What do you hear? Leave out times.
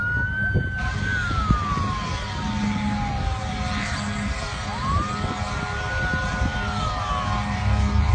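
Emergency-vehicle siren wailing in slow cycles, each one rising quickly to a high note, holding it.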